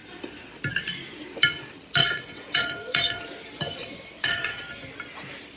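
Cutlery clinking against tableware during a meal: about six sharp clinks spread over a few seconds, a couple of them ringing on briefly.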